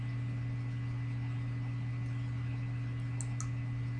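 Two quick computer mouse clicks near the end, over a steady low electrical hum.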